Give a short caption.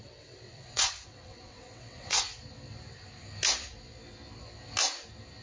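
Hammer blows on a red-hot billhook blank resting on a steel anvil block.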